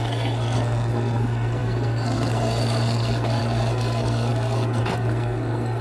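Drill press running with a steady hum while its bit cuts into a welded steel hinge plate held in a drill press vise. A single sharp click comes about five seconds in.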